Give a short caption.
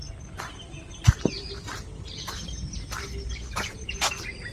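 Several birds chirping and calling, with overlapping short chirps and a few quick trills, over scattered sharp clicks and a low rumble.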